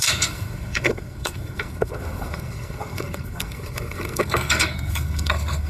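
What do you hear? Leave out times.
Scattered sharp metal clinks and clicks of an 8 mm socket, extension and a removed bolt being handled on a scooter's drive belt cover.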